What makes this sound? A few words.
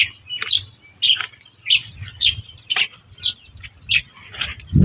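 bird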